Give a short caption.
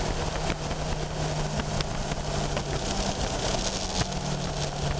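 Kawasaki inline-four motorcycle engine running at steady revs under way, heard from on board over heavy wind rush.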